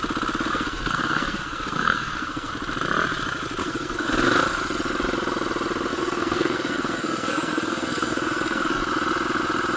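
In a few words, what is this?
motorcycle engine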